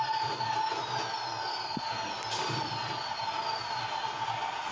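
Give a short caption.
Fireworks heard faintly through a television's speaker: a run of falling whistles one after another.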